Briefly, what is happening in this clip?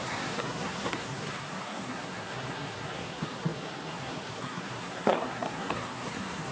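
Mountain stream rushing steadily over rocks and small cascades. A few sharp knocks and clicks of prospecting gear being set down on the rocky bank.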